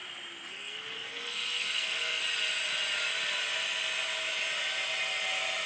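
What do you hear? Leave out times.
An electric power tool, of the kind used to cut or grind stone and tile, runs at high speed.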